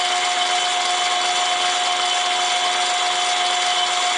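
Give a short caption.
Metal lathe running with a boring bar taking a very slow finishing pass out of the bore of a naval brass gear blank. The feed is kept slow to get rid of chatter marks and to take any spring out of the tool.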